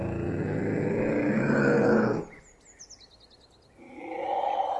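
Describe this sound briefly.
Ocelot giving long, drawn-out meowing calls: three in all, the last shorter and higher-pitched. In the gaps between the calls, a bird gives short, quick series of high chirps that fall in pitch.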